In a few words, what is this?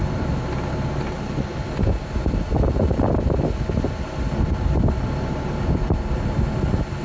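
excavator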